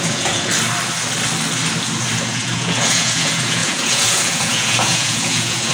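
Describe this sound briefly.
Chunks of beef frying in a thick tomato sauce in a metal pot, sizzling steadily as a wooden spoon stirs it, with a few light knocks and scrapes of the spoon against the pot.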